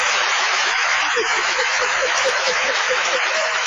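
Live audience laughing and applauding, loud and steady, with one voice laughing in short, evenly spaced bursts about one and a half to three seconds in.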